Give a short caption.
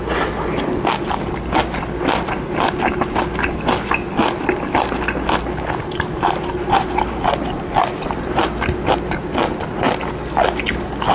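Close-miked chewing and mouth sounds of a man eating fried Spam with rice and stir-fried kimchi.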